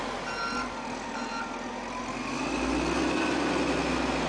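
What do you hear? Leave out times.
Wheel loader engine running and revving up and down as it handles a round hay bale.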